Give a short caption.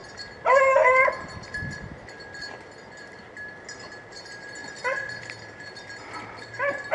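Rabbit hounds baying in bouts of a few barks, with pauses between, while running a rabbit's trail.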